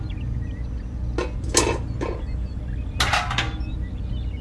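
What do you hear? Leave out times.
Several light knocks and clinks as small tin toy buckets and a toy concrete mixer are set down on sand, over a steady low hum.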